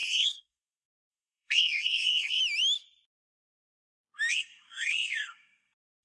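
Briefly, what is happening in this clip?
A man doing a two-finger whistle in about ten short high-pitched phrases with silent gaps between.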